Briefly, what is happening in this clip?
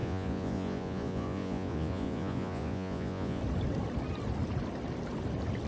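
Seawater rushing and trickling over shore rocks and through tide pools, a steady, unbroken wash of water.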